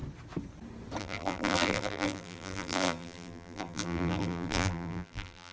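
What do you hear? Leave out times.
Rummaging in a kitchen utensil drawer: scattered clicks and clatter of tools being moved.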